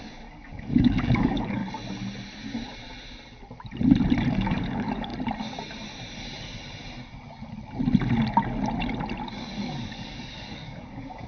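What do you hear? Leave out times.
Scuba diver breathing through a regulator underwater: a hiss on each inhale.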